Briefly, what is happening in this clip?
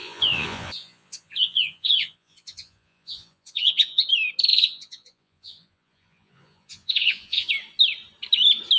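Young prinias (prenjak) chirping in quick runs of high notes.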